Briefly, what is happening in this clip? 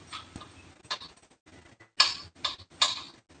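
Scattered light clicks and knocks of kitchen items being handled and set down on the counter, about ten in all at irregular intervals.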